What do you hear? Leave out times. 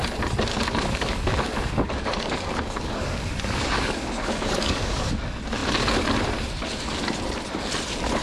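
Wind rushing over the camera microphone with rumbling tyre and trail noise as a mountain bike descends a downhill trail at speed.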